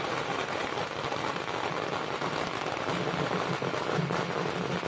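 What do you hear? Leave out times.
A long string of firecrackers going off without a break, a dense, rapid crackle of small bangs.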